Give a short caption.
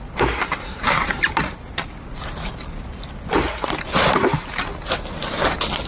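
Parang (machete) chopping into old, thick bamboo.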